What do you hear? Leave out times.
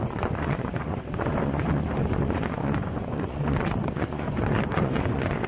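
Wind buffeting a microphone held out of a moving passenger train, over the steady running noise of the carriage on the rails, with scattered clicks.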